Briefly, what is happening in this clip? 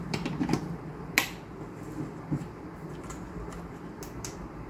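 Irregular small clicks and taps of a screwdriver and hands working on the metal chassis and plastic parts of an opened Dell desktop PC while a screw is removed, over a steady low hum.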